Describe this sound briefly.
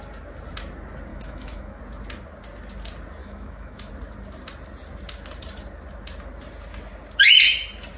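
Cockatiels pecking and husking seed, faint small clicks scattered throughout.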